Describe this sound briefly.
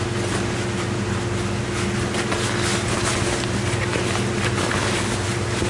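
Zipper on a Pacsafe Slingsafe LX500 backpack being worked.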